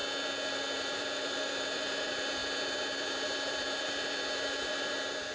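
A steady hum made of several held, unchanging tones. It cuts off suddenly near the end.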